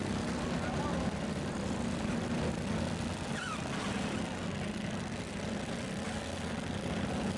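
Several garden tractors' small engines running at once, a steady mixed drone, over the chatter of a large crowd.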